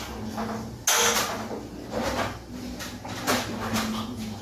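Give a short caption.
Aluminium folding ladder being handled, extended and set against a wall: a series of metal clanks and knocks.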